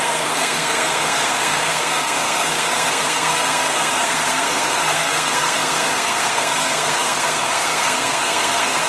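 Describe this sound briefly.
Semi-automatic top-loading washing machine running its pre-wash with the lid open: a steady mechanical running noise that holds at an even level.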